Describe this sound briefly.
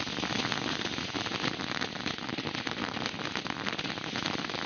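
M&M consumer firework fountain burning.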